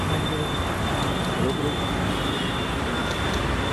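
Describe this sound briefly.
Busy street noise: a steady rumble of road traffic with a thin, high-pitched squeal that comes and goes.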